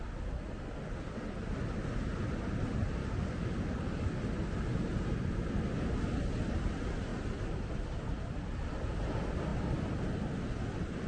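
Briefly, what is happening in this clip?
Surf breaking and washing in over a rocky, weed-covered shore.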